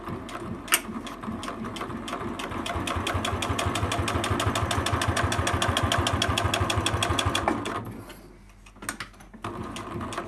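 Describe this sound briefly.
Industrial triple-feed (walking-foot) sewing machine, model 8672DN, stitching through leather with a fast, even rhythm of needle strokes. It runs in two long bursts that gain a little speed as they go.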